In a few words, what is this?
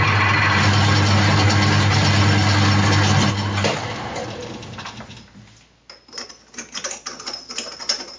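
lathe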